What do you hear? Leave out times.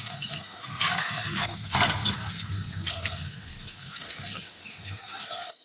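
Paratha frying in hot oil in a non-stick pan.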